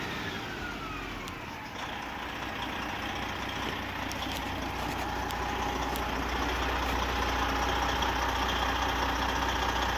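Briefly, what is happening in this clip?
The diesel engine of a 2015 Freightliner Coronado tri-axle truck tractor idling steadily.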